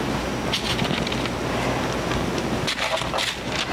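Soft crinkles and taps of canned artichoke pieces being set onto pita pizzas on a parchment-lined sheet pan: a few about a second in and a cluster near the end. They sit over a steady rushing background noise.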